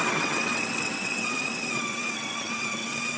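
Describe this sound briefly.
Children's battery-powered ride-on toy Mercedes GL-class car driving along, its electric drive motors giving a steady high whine over the rumble of its wheels rolling on the path.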